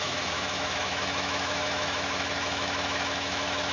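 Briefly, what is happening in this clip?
Inboard marine diesel engine running steadily, heard close up through its open engine-bay hatch.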